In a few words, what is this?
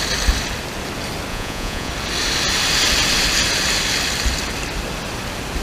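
sea waves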